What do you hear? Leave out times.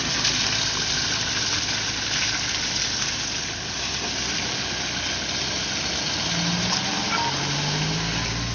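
Light flatbed truck's engine running as it drives off, its note rising in pitch as it accelerates.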